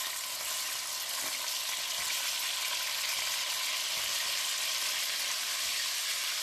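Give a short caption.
Chunks of beef frying in hot oil in a cast-aluminium kazan.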